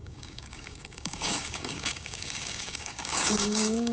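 Dry fallen leaves and twigs crackling and rustling as a hand pushes through forest-floor litter, beginning about one and a half seconds in, with a sharp snap and a louder crackle near the end.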